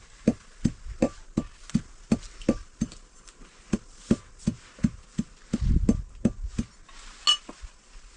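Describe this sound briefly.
Metal pestle pounding dried herbs in a metal mortar.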